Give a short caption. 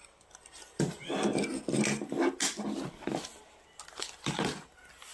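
A hard plastic pencil case being handled: clicks, clacks and rattles of its lids, sliding buttons and compartments, and of pencils and a pen knocking against the plastic, in irregular clusters.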